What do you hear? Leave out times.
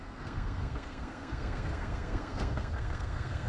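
Mountain bike descending a dirt trail at speed: wind buffeting the microphone over the steady rolling of knobby tyres on dirt, with scattered clicks and rattles from the bike.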